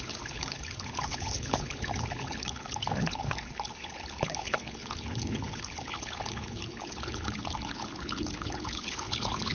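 Shallow creek water trickling over rocks, with a toothbrush scrubbing a quartz crystal in the water and light scratching ticks throughout.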